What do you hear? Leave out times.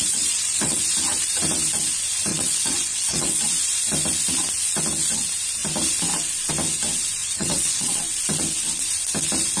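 Sliced onions, green chillies and curry leaves sizzling in oil in a kadai.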